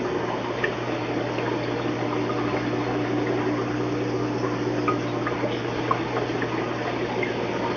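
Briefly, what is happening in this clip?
Aquarium water trickling and bubbling steadily over a steady low motor hum from the tank's filter or pump, with a few faint pops.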